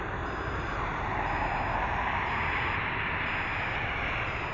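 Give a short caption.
Jet engines of a Southwest Airlines Boeing 737 during its landing rollout.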